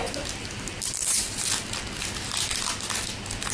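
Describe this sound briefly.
Trading cards and their foil pack wrapper being handled: a run of crinkling and small crackles.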